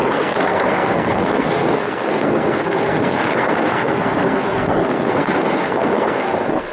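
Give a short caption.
Mongoose Tyax mountain bike riding over a rough dirt track: steady rumble of the knobby tyres on the ground with constant small rattles and ticks from the bike, mixed with wind on the microphone.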